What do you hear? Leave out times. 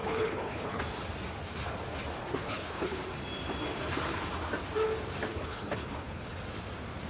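Freight train of covered hopper cars rolling past: steady wheel rumble with irregular clicks and clacks as the wheels cross the rail joints, and a few short squeals.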